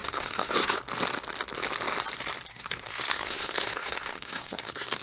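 Clear plastic wrapping around a packet of diamond-painting drill bags crinkling and crackling as it is handled and worked at by hand.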